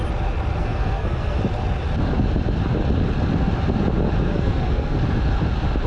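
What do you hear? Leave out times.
Wind buffeting the microphone of a rider on a moving road bike: a steady low rush throughout.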